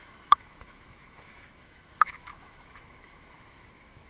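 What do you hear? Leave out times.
Water sloshing and gurgling heard through a waterproof camera as it moves at and below the surface.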